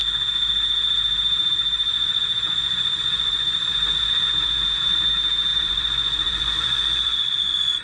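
CNC lathe turning Inconel 625 with a ceramic insert: a steady high-pitched whine over a hiss, cutting off suddenly near the end as the cut stops.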